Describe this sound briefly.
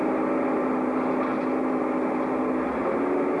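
Bus engine and transmission running as the bus drives along, with a whine that climbs in pitch as it pulls away and shifts pitch several times with the gear changes.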